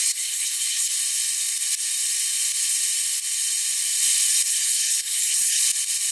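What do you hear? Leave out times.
Compressed-air gravity-feed spray gun spraying white finish: a steady high hiss of air with a faint thin whistle beneath it.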